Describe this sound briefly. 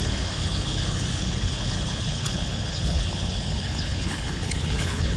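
Steady low outdoor rumble.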